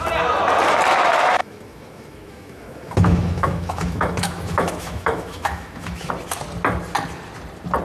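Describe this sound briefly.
Table tennis rallies: the celluloid ball clicking sharply back and forth off rackets and table in quick succession, in two rallies. After the first rally a rising burst of crowd noise cuts off suddenly.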